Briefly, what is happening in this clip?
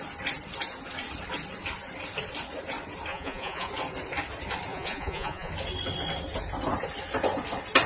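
Thick semolina upma bubbling and spattering in a nonstick pan while a wooden spatula stirs it: a steady hiss with frequent small pops and clicks.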